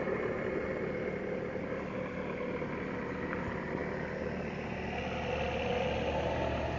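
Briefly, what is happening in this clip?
An engine running steadily with a low hum, its tone wavering slowly now and then.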